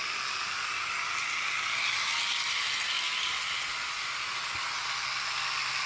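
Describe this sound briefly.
Jouef model diesel locomotive running along the track, its small electric motor and gear drive giving a steady high whir with a faint rattle, its motor freshly serviced.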